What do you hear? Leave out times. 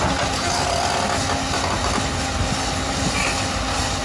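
Hyundai 220LC crawler excavator's diesel engine running steadily as it swings and dumps sand, a low drone with a faint steady hum.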